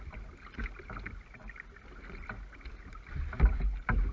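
Double-bladed kayak paddle stroking through the water from an inflatable kayak: irregular splashes and drips with low rumbling, and two louder thumps near the end.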